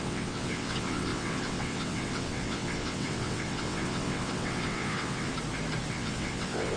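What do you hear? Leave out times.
Antique French miniature Vincent mantel clock from about 1855 ticking faintly and steadily as its pendulum swings.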